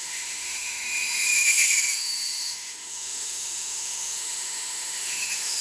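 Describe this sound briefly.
Handheld rotary tool spinning a small burr against a piece of walrus ivory.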